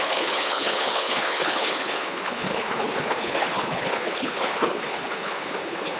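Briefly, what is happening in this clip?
Rushing water of a forest stream and a small waterfall: a steady, noisy rush that jumps in level and tone several times across the stretch.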